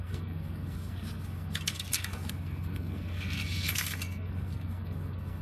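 Steady low engine-like hum. A few sharp clicks come about one and a half seconds in, and a brief hiss about three and a half seconds in.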